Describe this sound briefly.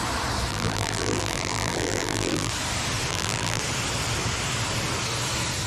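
Pressure washer jet spraying against a truck's muddy lower bodywork, a loud steady hiss of water, with the washer's motor humming steadily underneath.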